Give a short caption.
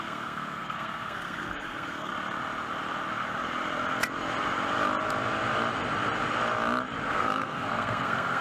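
Enduro motorcycle engine running steadily while being ridden, with riding noise mixed in.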